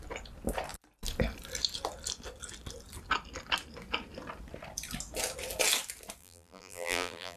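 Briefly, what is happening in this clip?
Close-miked eating sounds: a person biting, chewing and crunching through food, including crisp battered fried vegetables, as a run of quick crackles and wet mouth clicks.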